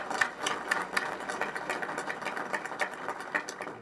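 Audience applauding, a dense patter of many hands clapping that thins out and dies away near the end.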